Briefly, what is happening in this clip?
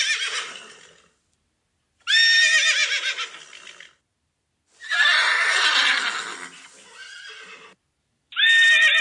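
Horses neighing.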